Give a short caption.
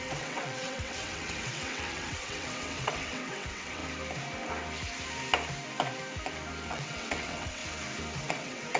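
Spice paste sizzling as it fries in oil in a pan, stirred and scraped with a metal spoon.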